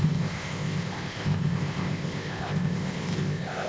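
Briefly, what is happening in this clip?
Alfa Romeo Giulietta TCR race car's turbocharged four-cylinder engine running.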